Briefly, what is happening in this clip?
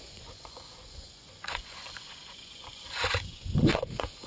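Croquet mallet striking a ball, one sharp, loud knock heard right up close from a camera mounted on the mallet.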